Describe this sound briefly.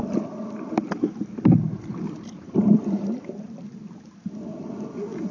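Muffled underwater noise picked up by a phone held underwater while snorkelling.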